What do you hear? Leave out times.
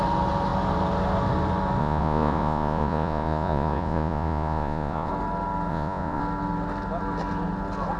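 Racing powerboat engines running at high revs as the boats speed across the lake, a steady high-pitched engine drone.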